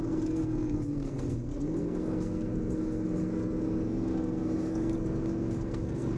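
Porsche Cayenne V8 engine heard from inside the cabin, pulling steadily as the car slides through mud. Its pitch dips about a second in, climbs back about one and a half seconds in, then holds steady.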